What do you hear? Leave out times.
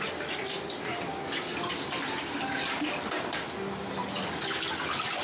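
Water running from a kitchen tap into a sink, with a few sharp knocks.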